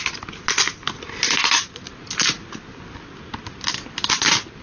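Plastic crinkling in short bursts, with a quiet spell in the middle, as a shrink-wrapped Blu-ray case is handled.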